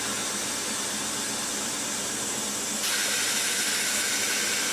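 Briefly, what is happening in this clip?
Steady loud hiss of compressed air from a log-truck trailer's air system.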